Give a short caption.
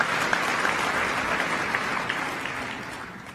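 A large seated audience applauding.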